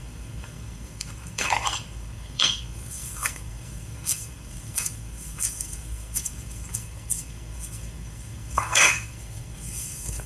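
A thin plastic toy slime capsule is pried open and the slime pulled out of its clear shell, making a string of sharp plastic clicks and crackles. One louder crackle comes near the end.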